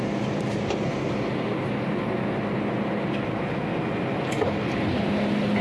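Running noise of an MTR M-Train electric multiple unit in motion: a steady rumble of wheels on rail with a low electric hum. Near the end a short two-note tone sounds, falling from the higher note to the lower.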